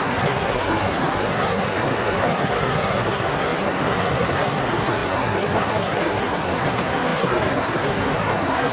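Rushing water of river rapids: a steady, even rush with no breaks.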